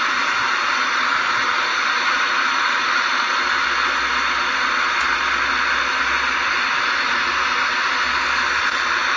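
Steady static hiss from the powered-up 1972 Sony TV-750 portable television, an even noise with no rhythm or breaks.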